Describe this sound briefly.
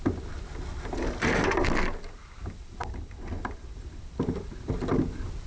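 Irregular rustling, knocking and clicking on a model plane's onboard camera, over a steady low rumble.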